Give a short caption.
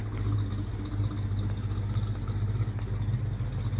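An engine idling steadily.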